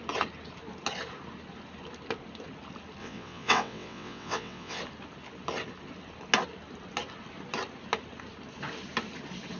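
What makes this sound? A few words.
spoon stirring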